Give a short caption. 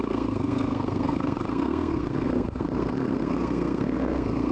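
Suzuki DR-Z400SM's single-cylinder four-stroke engine running steadily as the bike climbs a dirt trail, heard close from a camera mounted on the bike.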